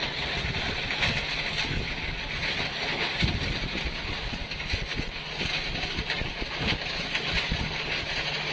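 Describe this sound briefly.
Railway track maintenance machines working the ballast: their diesel engines run steadily as a low drone, with a continuous hiss over it.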